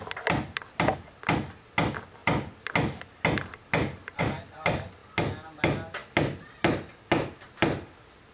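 Repeated hammer blows on wood, a steady run of about two strikes a second.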